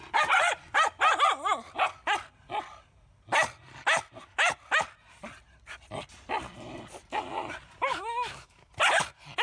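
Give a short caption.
Samoyeds barking and yipping in runs of quick, sharp barks, with short pauses between the runs.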